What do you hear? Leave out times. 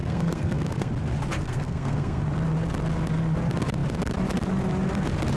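Peugeot 106 rally car's 1.6-litre 16-valve four-cylinder engine working hard on a stage, heard from inside the cabin, with the revs dropping and climbing again several times as it shifts gear and brakes. Tyre and road noise runs underneath.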